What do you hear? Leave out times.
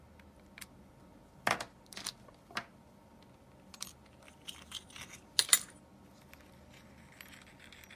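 Small metal parts of an Abu Garcia Ambassadeur 1500C baitcasting reel clinking and clicking as the reel is worked on, in scattered sharp clicks.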